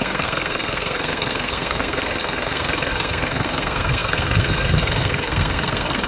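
A vehicle engine idling steadily with a low, uneven rumble.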